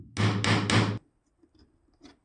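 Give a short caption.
Small hammer tapping wooden dowels into holes in plywood parts lying on a wooden bench.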